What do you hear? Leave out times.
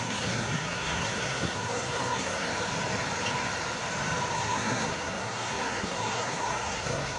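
Train hauled by an EU46 electric locomotive passing close by, its wagons rolling past with steady wheel-on-rail noise and a faint steady whine.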